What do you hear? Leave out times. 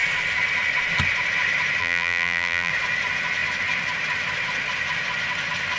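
Diesel engine sound from an N scale Canadian Pacific model train's locomotives as the train pulls past, running steadily under a constant high whine.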